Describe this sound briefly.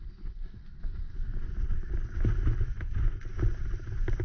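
Graziella bicycle bumping fast down a wet, muddy dirt trail: a steady low rumble of tyres and frame over rough ground.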